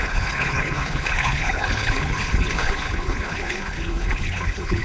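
Shallow seawater sloshing and lapping right at a camera held at the surface, with small splashes around a plastic kayak.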